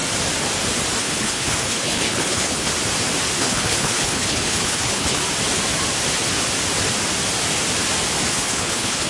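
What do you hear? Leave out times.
Loud, steady rushing roar of a waterfall.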